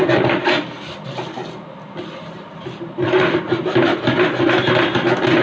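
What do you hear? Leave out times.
Hand hacksaw cutting lengthwise through a 6-inch PVC pipe with quick back-and-forth strokes, in three spells with short pauses between. A steady ringing tone runs under the strokes.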